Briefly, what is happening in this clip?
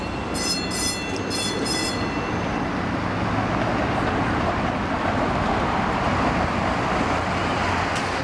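PCC streetcar running along its track with a steady rumble and low hum.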